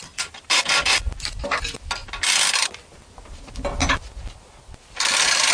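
A large white oak log being rolled over on a portable sawmill's steel bed with a log-turning tool: irregular knocks, scrapes and ratcheting of wood and metal, with low thuds as the log shifts and two longer scraping stretches, one about halfway through and one near the end.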